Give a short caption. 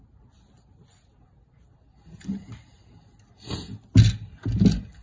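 Scattered clicks and knocks of a smartphone bow mount being handled and fitted onto a compound bow, coming in short clusters with quiet gaps between.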